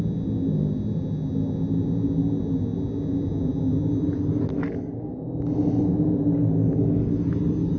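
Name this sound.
rumble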